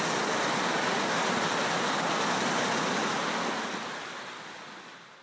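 Ocean surf washing in a steady rush of noise, fading out over the last two seconds.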